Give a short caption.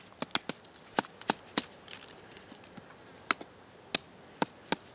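Machete blade chopping into and splitting a dry wooden stick held on a stump: a long series of sharp, irregular chops, single strikes alternating with runs of several quick strokes.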